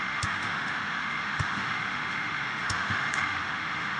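Steady background hiss with several faint, short computer mouse and keyboard clicks scattered through it.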